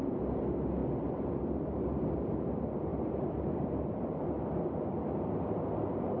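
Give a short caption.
Nagano Electric Railway electric train rumbling through the underground tunnel as it approaches the platform: a steady low rumble.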